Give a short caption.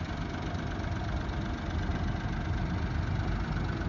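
Honda Acty mini truck's small three-cylinder engine idling steadily.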